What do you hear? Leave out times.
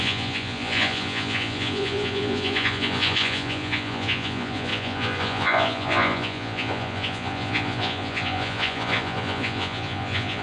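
Spice masala with tomato and a little water sizzling and crackling in a kadai over a gas flame while a metal spatula stirs and scrapes it.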